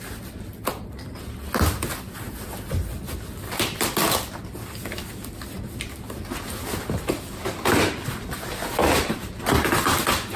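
Plastic packaging and cardboard rustling and crinkling in irregular bursts as a parcel is torn open by hand.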